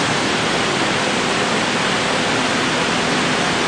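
Steady, even hiss of background noise, with no other sound standing out.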